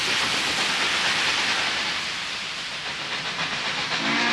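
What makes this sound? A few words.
steam whistle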